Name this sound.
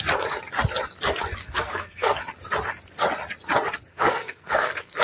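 marching footsteps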